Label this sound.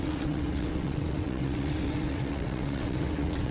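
train station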